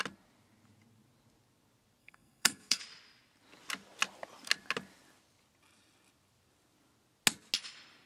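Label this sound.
rifle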